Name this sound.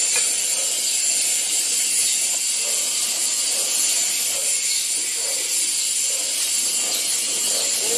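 gas torch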